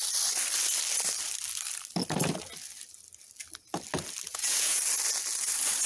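Dry leaves crackling and rustling underfoot, with a loud knock of old brick against brick about two seconds in and two smaller knocks a little later as bricks are set into a pickup truck bed.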